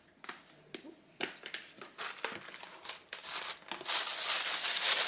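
Tissue paper rustling and crinkling as a gift box is unwrapped. It comes in scattered short rustles at first, then turns continuous and louder from about four seconds in.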